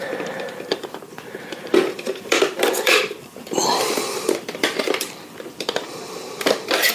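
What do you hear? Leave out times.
Hard plastic clicks, knocks and handling rustle as the PowerVision PowerEgg drone's hinged egg-shell halves and folded arms are swung open by hand. The clicks come irregularly.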